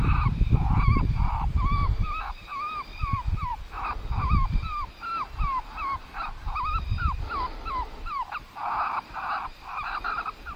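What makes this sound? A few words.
animal call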